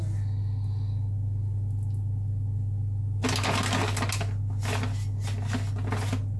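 Steady low hum, with plastic packaging rustling and crinkling as it is handled about three seconds in, a few shorter rustles after, and a sharp click near the end.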